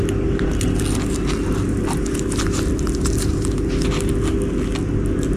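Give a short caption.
Knife blade cut along a jack mackerel's tail under its rigid bony scutes, giving scattered small crunching clicks and scrapes.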